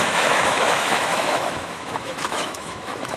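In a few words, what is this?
wind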